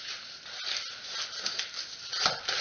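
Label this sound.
cardboard box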